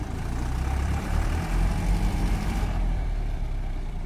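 Diesel engines of two farm tractors, a Deutz-Fahr 50E and a Mahindra 575 DI, running steadily under load while chained together in a tug-of-war pull.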